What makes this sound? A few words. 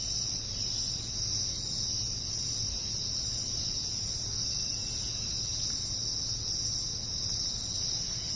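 insects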